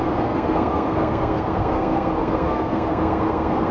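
Steady flight-deck noise of a Boeing 767 taxiing: an even, continuous rush with a steady hum running through it.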